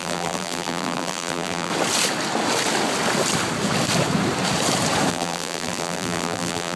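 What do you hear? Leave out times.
Ocean surf washing and breaking in shallow water, with wind buffeting the microphone.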